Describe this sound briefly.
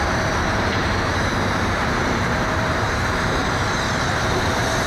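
WLtoys V262 quadcopter's motors and propellers whining over a steady rushing noise.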